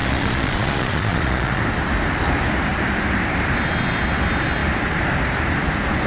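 Steady outdoor urban background noise: an even rumble and hiss like distant street traffic, unchanging throughout.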